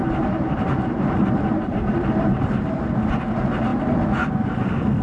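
Model aircraft's motor and propeller running steadily in flight, a steady hum with heavy wind noise on the onboard microphone.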